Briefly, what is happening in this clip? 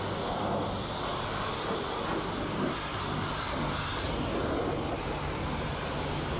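Self-service car wash pressure wand firing a steady high-pressure jet of water onto a pickup truck, with a steady low hum underneath.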